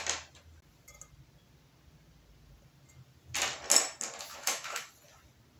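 A plastic bag rustling and small clear plastic crystal gems clattering onto a marble countertop as they are tipped out. There is a short burst just after the start and a longer run of several clicks about three and a half seconds in.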